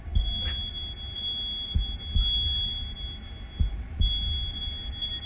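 Smoke alarm sounding a steady, shrill high tone that breaks off briefly twice, set off by the stove left burning. Under it, deep thumps come in pairs about every two seconds, like a slow heartbeat.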